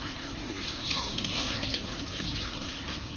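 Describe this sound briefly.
Bathroom tap running into a sink, with splashing as water is scooped onto a face.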